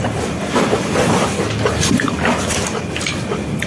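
Soft mouth sounds of someone eating with her fingers: faint chewing, lip smacks and finger-licking, heard as scattered small clicks.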